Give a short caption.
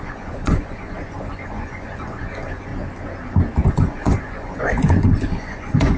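Computer keyboard keystrokes: a few sharp, separate key clicks.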